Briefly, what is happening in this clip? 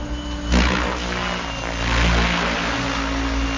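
Goosky RS7 electric RC helicopter flying and hovering close: a steady motor whine with rotor blade noise and the hiss of downwash.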